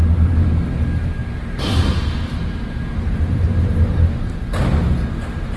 Taipei, Taiwan - air conditioning noise
Xinyi District, Sōngzhì Rd, 75號B1樓松壽公園地下停車場, 2 November 2012, ~20:00